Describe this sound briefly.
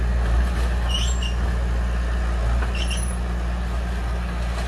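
Heavy diesel engines of a bulldozer and dump truck running steadily, with a few short clanks and squeaks.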